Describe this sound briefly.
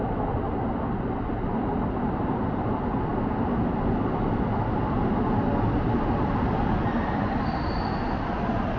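Electric commuter train approaching through a railway tunnel toward the platform: a continuous rumble from the tunnel mouth that grows gradually louder.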